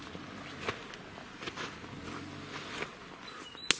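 Footsteps with scattered light scuffs and clicks, and a sharper click near the end.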